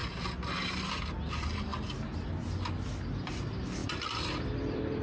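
Paintbrush strokes scraping and rubbing on the rough weathered wood of a planter box, with a few light clinks, the loudest about four seconds in, over a steady low rumble. A vehicle engine hum comes in near the end.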